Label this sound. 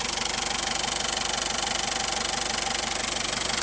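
diesel engine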